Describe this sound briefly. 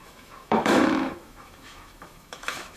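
Kitchen handling noise.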